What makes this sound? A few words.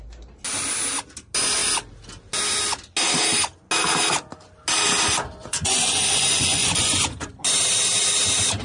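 cordless drill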